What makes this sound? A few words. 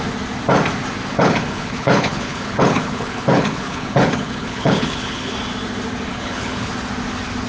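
knocking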